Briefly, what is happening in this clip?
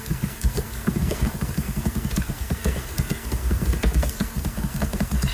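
Typing on a computer keyboard: a steady stream of irregular key clicks with brief pauses, over a faint low steady hum.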